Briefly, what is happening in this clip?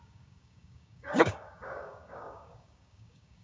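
Pit bull terriers barking in three short groups.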